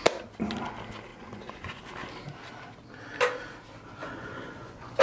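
Footsteps and small knocks on a tiled floor: a sharp click near the start, then two louder knocks about three and a half and five seconds in.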